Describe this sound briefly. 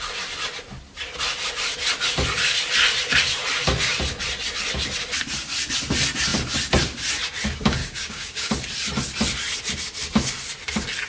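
Hand sanding of the painted steel shell of a Romanian M39 helmet with abrasive paper, rubbed back and forth. The strokes start out slow and separate.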